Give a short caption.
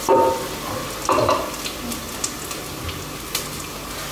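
Sliced onions sizzling in hot oil in a metal pot as they turn brown, with a wooden spoon scraping and knocking against the pot a few times as they are stirred.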